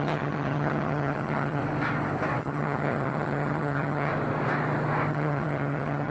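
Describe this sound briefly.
Cement-brick-making machinery running with a steady, loud hum, while cement bricks knock and clatter irregularly as they are handled.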